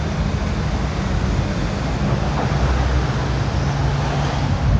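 Steady low rumble of road traffic and vehicle noise, with no distinct single event.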